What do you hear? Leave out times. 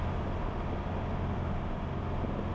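Mitsubishi Challenger four-wheel drive's engine running steadily as it drives up a dirt trail, heard from the front of the vehicle with a constant low drone.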